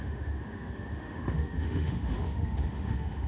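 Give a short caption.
A light rail tram passing close by and pulling away: a loud, continuous low rumble from its running gear on the rails, with a faint steady high tone above it.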